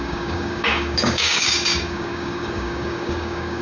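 Something hanging on a door falls off and clatters: a sharp knock about a second in, then a rattling clatter lasting about half a second. A faint steady hum runs underneath.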